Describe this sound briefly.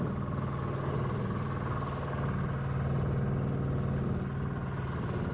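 Inboard engine of a motorized outrigger boat (bangka) running steadily under way.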